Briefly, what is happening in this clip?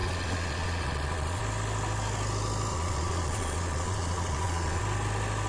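Diesel engines of a JCB 3DX backhoe loader and a Mahindra 475 DI tractor running steadily as the backhoe digs soil and swings its loaded bucket over the tractor trolley, with a few light knocks.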